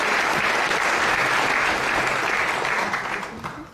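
Audience applauding, the clapping fading away in the last second or so.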